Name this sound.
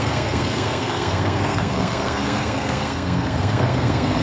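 truck engine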